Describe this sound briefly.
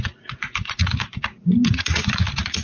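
Typing on a computer keyboard.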